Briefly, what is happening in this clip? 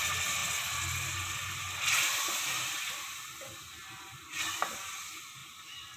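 Chicken and masala sizzling in an aluminium pot as a wooden spoon stirs, with a few knocks of the spoon against the pot. The sizzle fades steadily: half a cup of water has just gone in and is cooling the pan.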